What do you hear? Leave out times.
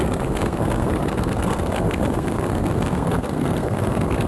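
Steady wind noise buffeting the microphone on the open bow deck of a boat: a continuous low rumbling rush with no separate events.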